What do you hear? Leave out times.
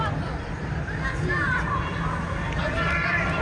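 Youth football players and coaches shouting calls now and then, echoing under a steady low hum, which is likely the air dome's inflation blowers.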